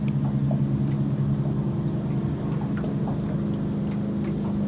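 A small boat's motor running steadily with a low, even hum, with a few faint ticks over it.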